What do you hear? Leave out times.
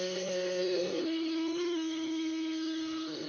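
Small brushed DC motor from a Makita FD02 cordless drill running unloaded with a steady hum.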